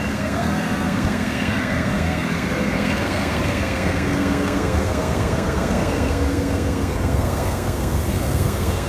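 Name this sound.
siren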